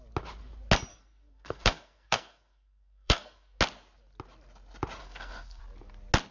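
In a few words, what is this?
pistol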